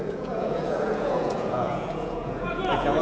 Trapani, Via Cristoforo Colombo, Fish market
Trapani, Italy, 7 September, 11:07